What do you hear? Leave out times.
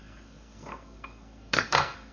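Chinese cleaver chopping a carrot into small dice on a wooden cutting board.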